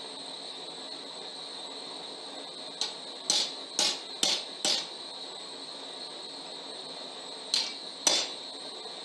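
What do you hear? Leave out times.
Hand hammer striking glowing-hot rebar on an anvil.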